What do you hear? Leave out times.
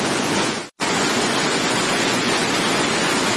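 Waterfall.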